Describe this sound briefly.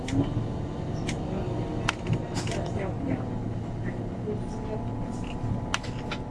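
Inside a MAN NL313F CNG city bus on the move: the gas engine and automatic gearbox drone, the note shifting with speed.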